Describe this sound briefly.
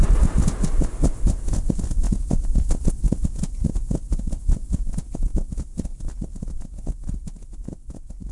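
Wings of a swarm of butterflies fluttering.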